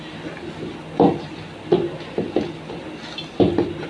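Hands kneading soft dough in a glass bowl: about six short, dull knocks at uneven intervals as the dough is pressed and the bowl shifts, the loudest about a second in.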